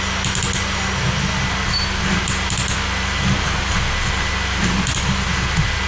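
Computer mouse clicking, in small clusters of two or three quick clicks a few times, as double-clicks open folders and select files, over a faint low hum.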